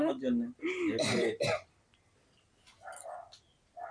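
A woman's talking trails off, then comes a single loud throat-clearing cough about a second in, followed by quiet.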